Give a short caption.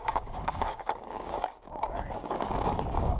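Ice skate blades gliding, carving and scraping across snow-dusted rink ice in a steady run of strokes, with scattered sharp clicks and knocks of hockey sticks.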